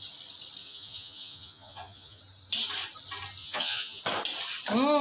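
Stir-fry sizzling in a wok of snow peas, shrimp and tempe, a steady hiss, joined about two and a half seconds in by a metal spatula scraping and tossing the vegetables against the pan, which makes the sizzle louder.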